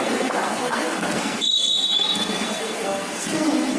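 A referee's whistle blown once, a short high steady tone about one and a half seconds in, over the chatter of spectators and players.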